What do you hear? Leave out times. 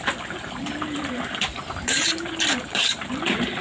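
A spatula scraping and clattering against a cooking pot in irregular strokes as cooked polao rice is stirred and tossed.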